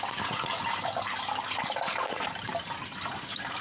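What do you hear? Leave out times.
Water trickling and splashing in a running aquarium, heard steadily with a faint low hum underneath.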